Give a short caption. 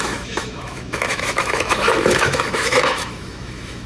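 A foam takeout clamshell container being handled and opened: a run of short sharp clicks and rubbing noises.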